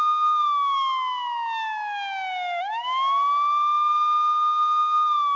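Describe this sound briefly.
US police car siren sounding its wail.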